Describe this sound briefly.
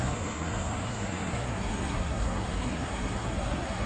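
Steady rushing noise at an even level, with a continuous high-pitched insect drone over it.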